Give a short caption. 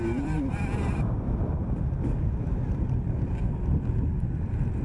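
Motocross dirt bike engine revving up and down in pitch as the rider accelerates and backs off along the track, with other motocross bikes racing close ahead, over a dense low rumble.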